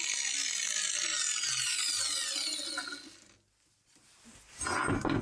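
Angle grinder with a toothed wood-cutting disc spinning down after being switched off, its pitch falling steadily, with light rapid ticking as it coasts. It stops about three seconds in, and near the end come a few loud clunks as the grinder is lifted on its homemade cutting attachment.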